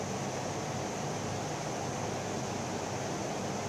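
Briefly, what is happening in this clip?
Steady hiss and hum of running industrial machinery at a vertical CNC glass drilling and milling machine, with a faint low tone under the noise.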